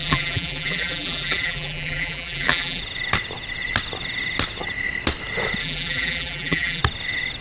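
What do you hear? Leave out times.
Night insect chorus in the forest, crickets and other insects: a steady high trill over a slower, regularly pulsing chirp.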